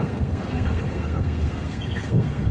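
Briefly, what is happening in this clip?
Motorcycle riding at road speed: a steady low rumble of engine and rushing air.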